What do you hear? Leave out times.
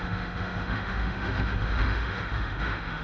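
Motorcycle engine running at a steady cruise through an exhaust with the dB killer (baffle insert) removed, a deep unmuffled note, with wind noise on the microphone.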